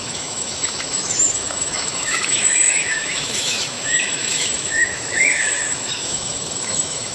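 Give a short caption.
Forest ambience.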